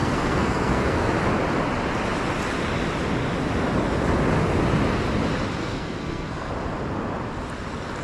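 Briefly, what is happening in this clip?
Sea surf breaking along a shingle beach.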